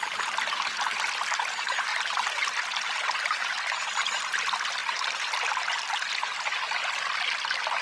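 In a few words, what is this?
stream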